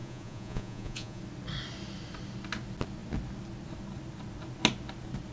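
Scattered small clicks and a short scratchy scrape of a small screwdriver and fingers working on a laptop's plastic palmrest and connectors during disassembly, with one sharper click about five seconds in.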